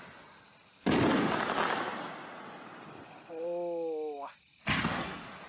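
Aerial firework shells from a demo video of Giant Panda 6-inch XXL canister shells bursting in the sky, each break a sudden loud boom trailing off over a second or so, heard about four times. A short held voice-like call comes about three and a half seconds in, and a faint steady high whine runs underneath.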